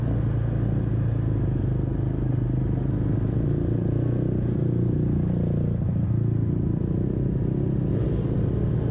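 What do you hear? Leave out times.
ATV engine running steadily, heard from on board the machine.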